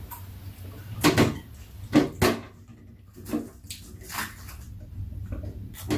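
A knife slicing a crisp Korean pear over steel platters, giving a run of short crunches and clinks, mixed with eating sounds.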